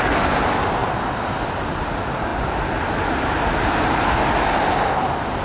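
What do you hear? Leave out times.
Road traffic.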